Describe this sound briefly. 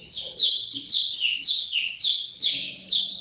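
Female ultramarine grosbeak (azulão) calling.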